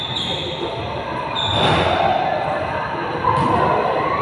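A basketball bouncing on a gym floor, a few sharp echoing thuds, with short high squeaks of sneakers on the court and players' voices echoing in the hall.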